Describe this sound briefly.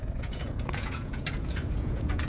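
Launch of an anti-ballistic-missile interceptor from its ground launcher.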